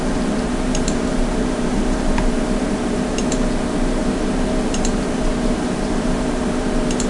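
Computer mouse clicking four times, a few seconds apart, each a quick press-and-release double tick, over a faint steady hum.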